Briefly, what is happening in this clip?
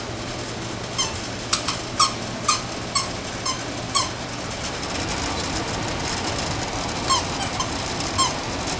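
Short high squeaks as a chocolate Labrador puppy chews a tennis ball.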